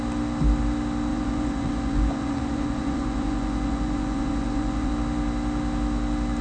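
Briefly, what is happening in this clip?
Steady electrical hum over faint background noise.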